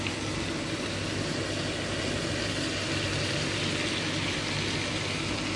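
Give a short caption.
Steady kitchen background noise: an even hiss with a low hum underneath, unchanging throughout.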